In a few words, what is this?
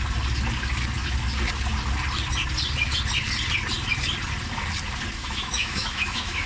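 knife chopping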